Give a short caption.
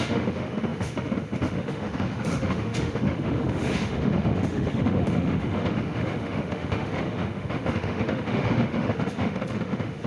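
A massed firecracker barrage from a Kerala temple fireworks display (vedikkettu).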